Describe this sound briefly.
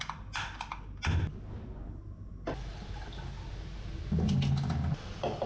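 Tap water pouring into and rinsing a metal Moroccan teapot in a stainless-steel sink, with a few sharp metal clanks of the pot.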